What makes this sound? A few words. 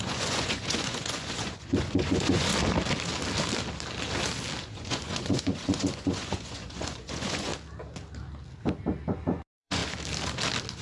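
plastic packaging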